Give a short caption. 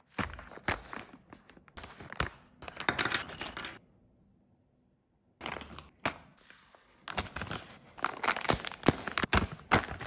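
Hands handling small RC crawler parts.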